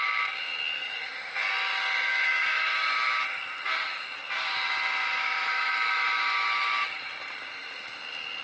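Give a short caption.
HO-scale model train running along its track with a steady whir.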